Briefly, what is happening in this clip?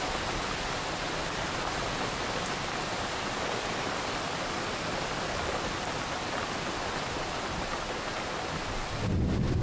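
Thunderstorm with steady rain and rolling thunder.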